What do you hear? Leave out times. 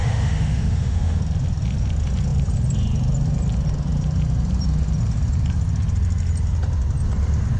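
Steady low rumble of wind buffeting the microphone and road noise from a mountain bike being ridden.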